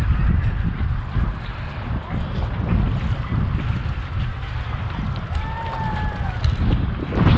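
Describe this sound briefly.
Wind buffeting the microphone in uneven gusts, a heavy low rumble that swells and eases throughout.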